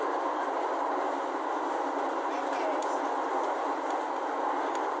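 E231-0 series electric train running at speed, heard from inside the car: a steady running noise of wheels on the rails, with a few faint ticks.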